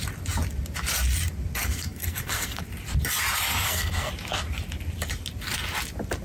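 Wooden spoon stirring thick yogurt with frozen berries in a wooden bowl: faint, irregular scrapes and crunches, the longest and loudest about three seconds in.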